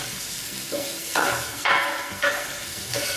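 Onion frying in oil in a pan, a steady sizzle, over which a steel cleaver scrapes chopped garlic off a wooden cutting board into the pan in about five short, sharp strokes from about a second in.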